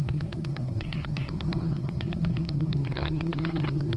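Rapid, irregular typing on a keyboard, a quick run of key clicks that stops a little past three seconds in, over a steady low hum.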